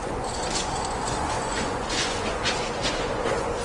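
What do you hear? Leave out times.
Aerosol spray-paint cans hissing in short bursts against a concrete wall, repeated many times, over a steady background hum.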